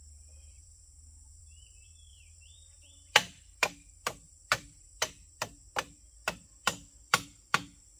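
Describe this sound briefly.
Hammer blows on bamboo in runs of sharp knocks.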